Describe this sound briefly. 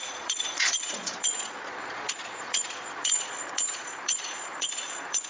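Hand hammer striking a steel cold chisel held against stone and mortar, chiselling out loose masonry.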